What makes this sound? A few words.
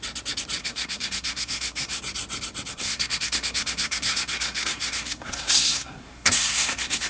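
pencil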